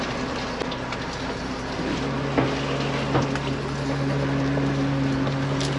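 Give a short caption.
Fishing boat's machinery, the engine and hydraulic net hauler, running with a steady low hum while the net is hauled aboard.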